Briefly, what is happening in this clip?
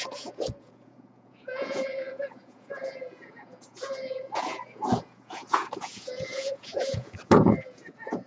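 A box cutter slicing the packing tape along the seams of a cardboard case while the tape and flaps are pulled and scraped.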